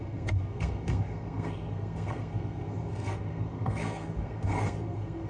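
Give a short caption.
Knife chopping spring onions on a wooden cutting board.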